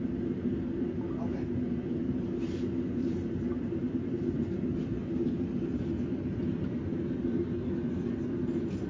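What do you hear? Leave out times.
Gas forge burner running steadily, a continuous hum on a few low pitches, with occasional faint metal clinks.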